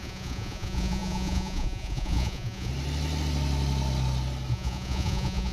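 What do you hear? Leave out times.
Heavy-equipment diesel engine running and revving up and down in repeated surges.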